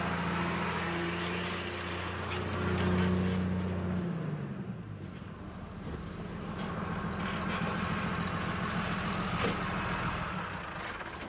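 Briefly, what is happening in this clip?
A vehicle engine running steadily.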